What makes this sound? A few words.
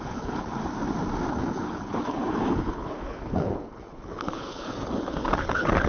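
snowboard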